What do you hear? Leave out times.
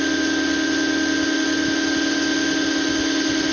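Electric motor and rotors of a radio-controlled Pave Hawk scale helicopter spooling up on the ground.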